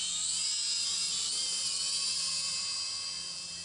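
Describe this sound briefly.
Syma X5SW quadcopter's four small brushed motors and propellers whining at high pitch.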